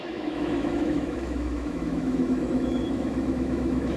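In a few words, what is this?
car exhaust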